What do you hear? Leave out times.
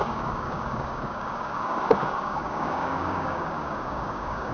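Steady engine and road noise of a car driving in town, heard from inside the cabin through a dashcam, with a few short sharp knocks scattered through it.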